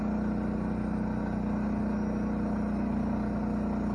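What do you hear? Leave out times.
Hudson Little Oscar walk-behind band sawmill's small engine running steadily under load as the band blade is pushed through a red oak log, sawing off an inch-thick board.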